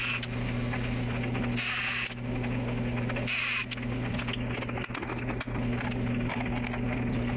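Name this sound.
cordless drill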